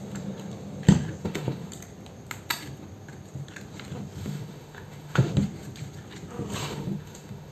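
Handling noise from a Milwaukee cordless saw body and its test-wire clips: a scatter of small plastic knocks and clicks as the tool is turned and the wires are fitted to its battery terminals. The loudest knock comes about a second in, and there are a few more around the middle and near the end.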